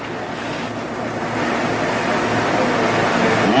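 A steady hiss of background noise with a faint low hum, slowly growing louder; a man's voice starts near the end.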